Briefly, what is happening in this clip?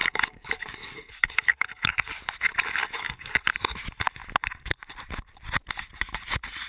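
Handling noise from a hand-held action camera: a dense, irregular run of sharp knocks, scrapes and rubbing close to its microphone, over a low rumble.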